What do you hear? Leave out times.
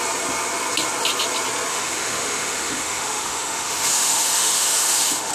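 Crane Plumbing toilet refilling just after a flush: a steady hiss of running water that slowly fades.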